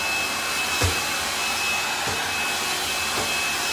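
L'ange Le Volume hot air brush blowing steadily: an even rush of air from its fan with a thin, steady high whine, while it is drawn through the hair.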